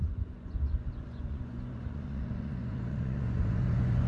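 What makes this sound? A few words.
vehicle engine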